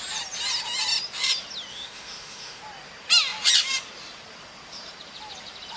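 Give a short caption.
A flock of maritacas (small Brazilian parrots) calling.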